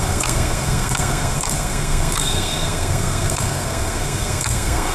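Computer mouse clicking about seven times at uneven intervals over a low steady hum.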